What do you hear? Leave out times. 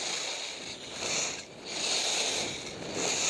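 Wind rushing over the microphone and skis hissing and scraping on snow during a fast downhill ski run.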